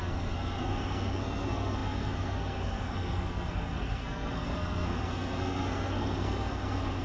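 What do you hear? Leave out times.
Plow truck's engine running steadily as it drives the snowy road, heard close from the hood. It makes a low, even hum that rises and falls slightly in pitch.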